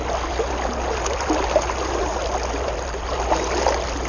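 Steady rush of flowing creek water from a trout stream running high.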